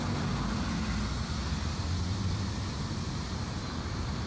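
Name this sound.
cicada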